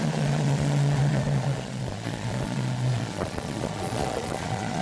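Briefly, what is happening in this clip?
Modified 9.8 hp two-stroke outboard, ported and fitted with an 18 hp carburettor, running hard and pushing a small aluminium boat, with wind buffeting the microphone and water rushing.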